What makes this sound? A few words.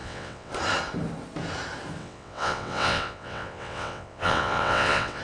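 breathing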